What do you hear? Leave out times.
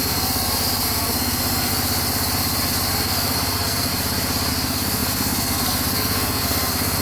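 Sawmill band saw running steadily while its blade cuts lengthwise through a crooked mahogany log, a continuous machine hum with the cutting noise over it.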